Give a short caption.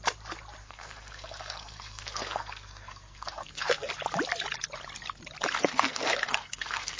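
Water splashing and sloshing in irregular bursts, in two long spells with a quieter gap between them.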